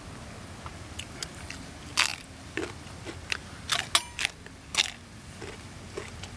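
People eating close to the microphone: chewing, with several short crunching bites of raw vegetables heard as scattered clicks, the loudest about two and three and a half to four and a half seconds in.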